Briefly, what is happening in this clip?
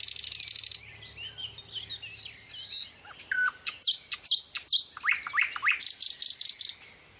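Birds chirping and calling.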